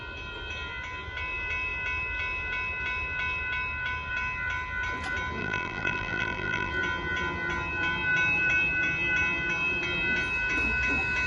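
Railroad crossing warning bell ringing with rapid, evenly spaced strokes as the gates lift after the train has cleared, stopping near the end; a low rumble runs underneath.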